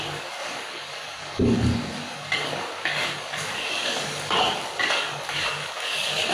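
Metal spatula scraping and stirring a spice paste frying in a wok, in short strokes every half second to a second, over a steady sizzle. One stroke a little over a second in knocks against the pan. The paste is being sautéed until cooked and fragrant.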